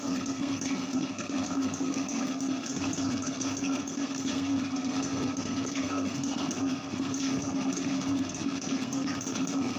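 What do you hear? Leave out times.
Electric dough mixer running steadily, its hook kneading bread dough in a steel bowl: an even motor hum with the churn of the dough.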